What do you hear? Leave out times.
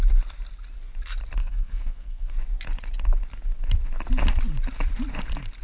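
A hand splashing and grabbing in shallow water between rocks, trying to catch a trout by hand.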